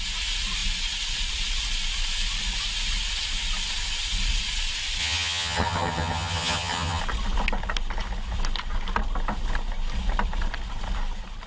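Ultrahigh-pressure water jet cutting nozzle hissing loudly over the low rumble of the moving seeder. About halfway through the hiss fades and a run of crackles and snaps takes over as damp straw stubble is cut and pushed through by the seeding disc.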